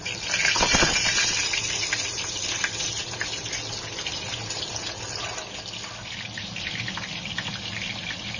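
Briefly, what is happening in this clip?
Hot oil sizzling and spattering around whole boiled eggs frying in a covered saucepan.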